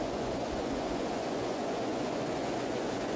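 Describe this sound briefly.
A fast-flowing hillside stream rushing steadily, an even noise without breaks or pauses.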